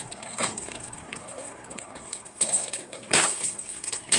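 Clattering and rustling as a hand-held phone is carried through a doorway, a run of sharp clicks with a louder scrape about three and a half seconds in and another just before the end.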